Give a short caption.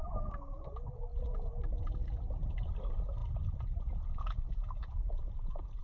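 Water sloshing and bubbling around a camera held underwater in a swimming pool.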